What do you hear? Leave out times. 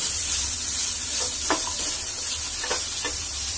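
Chopped vegetables sizzling steadily in oil in a pan while a wooden spatula stirs them, with several short taps and scrapes of the spatula against the pan.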